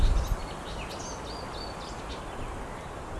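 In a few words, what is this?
wind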